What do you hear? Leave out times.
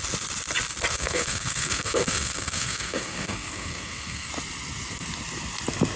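Chopped onions frying in a pan on a grill over a wood fire, sizzling steadily with scattered small pops and crackles.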